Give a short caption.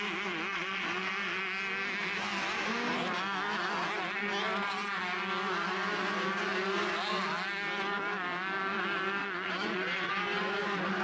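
Several two-stroke motocross bikes racing, their engines revving up and down again and again in overlapping pitches, over a steady low hum.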